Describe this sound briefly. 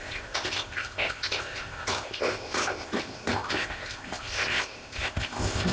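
A domestic pig nosing at a metal bowl of liquid feed on a concrete floor, making faint, irregular clicks and snuffles.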